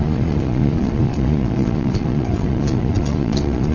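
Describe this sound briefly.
Tarot cards being drawn from a deck and dealt onto a glass tabletop: a string of irregular light clicks and slaps as each card is picked up and laid down, over a low steady hum.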